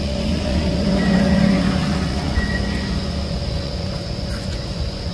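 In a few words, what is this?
rumble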